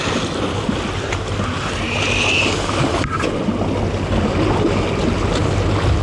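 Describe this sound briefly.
Choppy sea waves lapping and splashing against concrete tetrapods, with a headwind buffeting the microphone as a low rumble.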